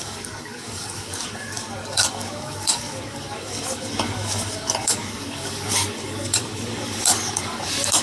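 Metal spoon stirring chickpea chaat in a glass bowl: soft scraping with several sharp, irregularly spaced clinks of the spoon against the glass, over a low steady hum.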